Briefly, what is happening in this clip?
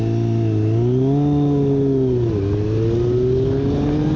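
Kawasaki Z800's inline-four engine breathing through a Two Brothers aftermarket exhaust, heard from the rider's seat at speed under heavy wind rush. The engine note holds and dips for most of the stretch.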